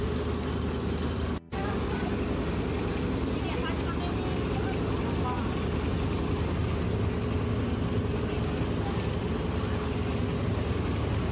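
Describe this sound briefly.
The engine of an open-sided passenger carriage with wooden benches, running steadily with a low hum under a constant wash of noise.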